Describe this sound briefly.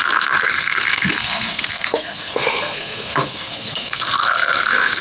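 Kashmiri pink tea pouring from a metal pot into glass cups, a splashing pour in two stretches with a few light ticks between.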